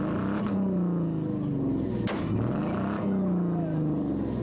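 A performance car engine revved over and over, its pitch jumping up and falling back about once a second. Two sharp exhaust backfire bangs come through, about two seconds in and near the end.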